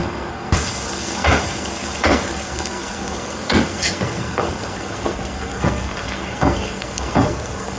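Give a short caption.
Irregular metal clanks and knocks of cooking pans and a ladle against a large aluminium pot, with liquid sloshing and being ladled.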